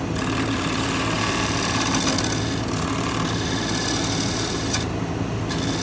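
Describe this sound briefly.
A wood lathe runs with a steady motor hum while a bottom-feeder turning tool cuts the bottom of a pear bowl.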